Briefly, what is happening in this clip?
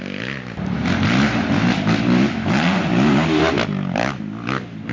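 Race ATV engines revving hard and easing off in rising and falling sweeps as quads pass one after another. The sound shifts abruptly a few times between shots.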